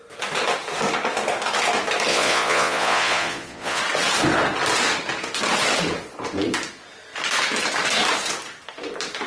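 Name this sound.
plastic bag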